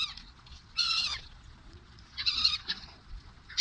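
Gulls calling over water: four harsh squawking calls, each slightly falling in pitch, about a second apart.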